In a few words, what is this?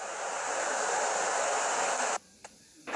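noise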